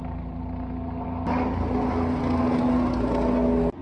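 A motor engine running close by at a steady pitch, growing louder about one and a half seconds in, then cutting off suddenly near the end.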